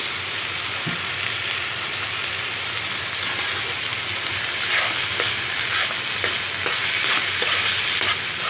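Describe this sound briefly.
Chicken, onions and green chillies sizzling in oil in a frying pan, with a steady hiss.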